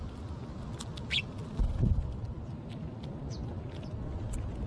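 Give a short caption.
Birds feeding at a dish of birdseed: many scattered short, high ticks over a steady low rumble.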